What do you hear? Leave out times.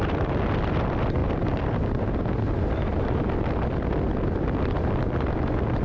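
Wind buffeting the microphone over a boat's outboard motor running steadily at speed, the whole loud and unchanging.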